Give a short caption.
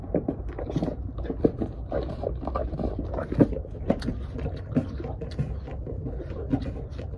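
Horse chewing a juicy apple close up.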